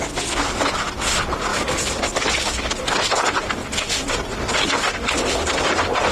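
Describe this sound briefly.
A sheet of printer paper being handled and folded against a cloth-covered table, with irregular crackles and rustles as it is rolled, pressed flat and creased.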